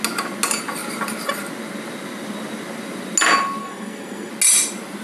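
Metal spoon clinking and scraping against a ceramic bowl as a sauce is stirred, light clicks at first. Then two sharp knocks about a second apart near the end, the first ringing briefly.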